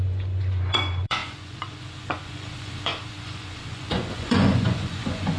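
A spoon clinks once against a glass bowl as spiced liver is mixed. Just over a second in, chopped onion starts sizzling in a non-stick frying pan, with a wooden spatula stirring and knocking against the pan, the loudest knock about three-quarters of the way through.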